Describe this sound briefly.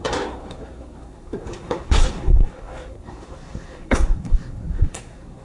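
An electric oven being worked.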